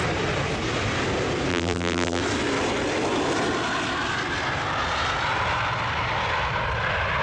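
McDonnell Douglas MD-80-series ('Mad Dog') airliner's two rear-mounted jet engines at takeoff thrust as it speeds down the runway on its takeoff roll: a loud, steady jet noise with a whine that grows and climbs a little in pitch in the second half as the jet passes.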